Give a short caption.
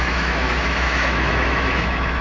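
Fire engine running its pump steadily to feed the hose lines, a constant engine hum and rush of noise.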